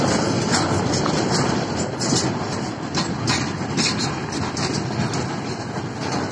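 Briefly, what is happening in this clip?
ChME3 diesel shunting locomotive running as it approaches and passes.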